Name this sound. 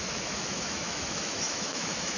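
ambience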